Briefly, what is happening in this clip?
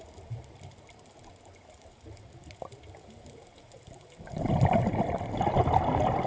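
Scuba diver breathing through a regulator underwater.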